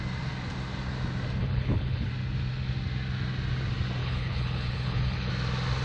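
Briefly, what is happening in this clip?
John Deere tractor's diesel engine running under load as it pulls a rotary tiller through a flooded paddy, with the tiller churning wet mud.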